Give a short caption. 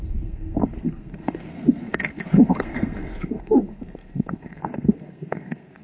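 Muffled underwater sound picked up by a camera during a freedive.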